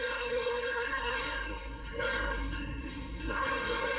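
Canadian National diesel freight locomotive's air horn sounding the grade-crossing signal as it approaches: a long blast ends about two seconds in, a short blast follows, then another long blast begins about three and a half seconds in, louder as the train nears.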